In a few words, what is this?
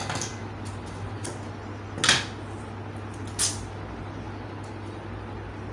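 adhesive tape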